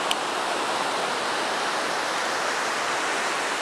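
Steady, even rush of ocean surf on a beach, a constant hiss with no distinct wave crashes.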